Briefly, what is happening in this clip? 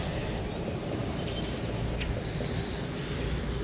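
Steady low rumble of distant road traffic, with a few faint, short high clicks and chirps scattered through it.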